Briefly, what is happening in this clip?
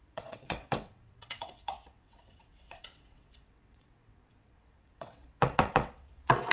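A metal spoon clinking and scraping as a ground seed-and-nut mixture is tapped out of a clear cup into a glass jar, with glass clinks.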